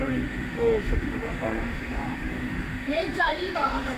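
Indistinct voices speaking in short bursts, over a steady low hum.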